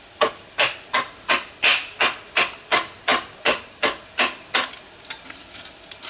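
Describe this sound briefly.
Hand file scraping along a curved piece of wood clamped in a bench vise.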